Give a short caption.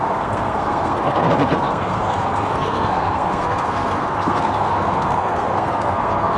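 Water splashing and running steadily down a garden pond's waterfall.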